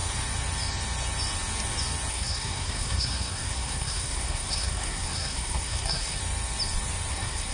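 Rural outdoor ambience: a small bird repeats a short, high, falling chirp every half second or so over a steady low rumble.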